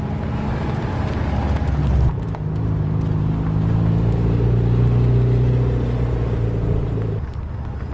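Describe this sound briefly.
Cars' engines running as they drive slowly away in turn.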